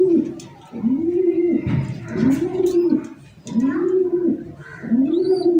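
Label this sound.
pigeon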